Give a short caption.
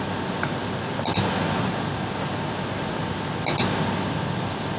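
Computer mouse clicks.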